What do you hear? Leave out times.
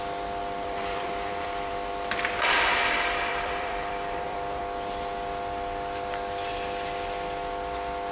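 A steady hum of several held tones throughout. Over it come faint clicks and small clinks of altar vessels being handled.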